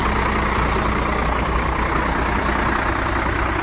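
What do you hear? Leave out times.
Tanker semi-truck driving along a highway: a steady low engine drone under even tyre and road noise.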